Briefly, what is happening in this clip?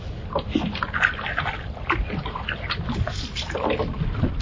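Choppy bay water splashing and sloshing against the hull of a Sea-Doo Fish Pro personal watercraft, with many irregular short knocks and splashes.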